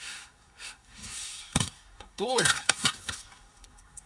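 A plastic PCB holder and its clamps being handled, with a sharp click a little under two seconds in. This is followed by about a second of a short wordless vocal sound.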